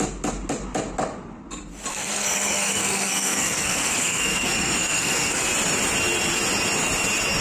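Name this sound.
angle grinder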